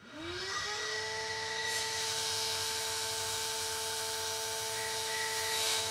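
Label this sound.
table saw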